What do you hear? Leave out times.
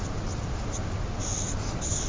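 Sharpie felt-tip marker writing a word on paper: a run of short strokes.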